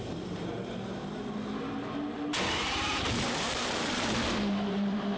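Matra V12 of a 1981 Ligier JS17 Formula One car idling, then revved hard once at the throttle linkage about two and a half seconds in. The rev lasts about two seconds before the engine drops back to a steady idle.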